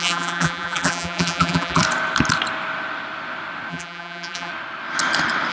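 Typing on a computer keyboard: a quick run of key clicks for the first two and a half seconds, then a few scattered keystrokes.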